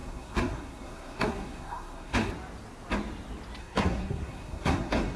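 An agitated chimpanzee punching a metal door: six loud bangs at irregular gaps of about a second, the last two in quick succession.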